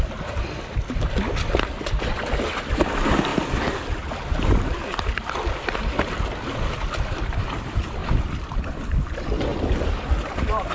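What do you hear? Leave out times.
Wind buffeting the microphone over sea water lapping and sloshing against shoreline rocks.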